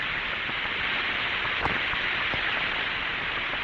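Steady static hiss on an open radio channel from a 1962 Mercury capsule flight recording, with two faint clicks about halfway through.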